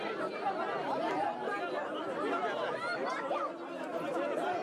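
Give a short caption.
A dense crowd of many people talking over one another at once, a continuous loud babble of voices with no single voice standing out.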